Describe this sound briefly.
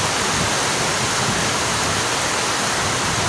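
Heavy rain falling in a steady hiss.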